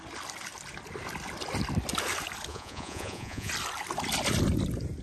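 Wind buffeting the microphone: an uneven low rumble that swells briefly about one and a half seconds in and more strongly near the end.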